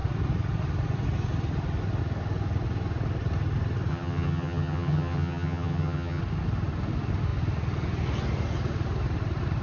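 Motorbike running steadily on the road: an even low rumble with road and wind noise.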